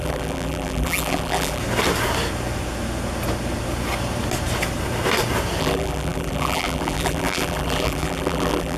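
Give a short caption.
Stack of glossy trading cards handled by hand, each card slid off the front and moved to the back.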